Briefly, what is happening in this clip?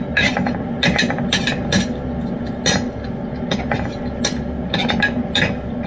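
Lynx point Siamese cat eating wet pâté cat food from a spoon and a ceramic dish: irregular sharp clicks and clinks of mouth, spoon and dish. They come in two busy spells.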